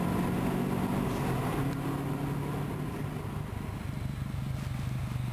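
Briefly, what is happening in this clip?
Car engine heard from inside the cabin, accelerating hard through the gears: its pitch climbs repeatedly.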